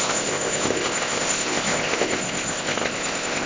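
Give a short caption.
Heavy rain falling steadily, an even hiss.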